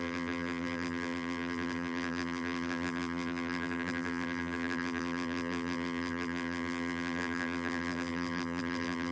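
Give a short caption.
Steady, unchanging mechanical running hum with a fine rapid flutter.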